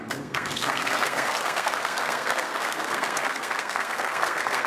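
Audience applauding: a few separate claps at first, swelling within about half a second into dense, steady applause.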